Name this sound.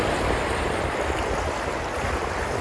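ocean waves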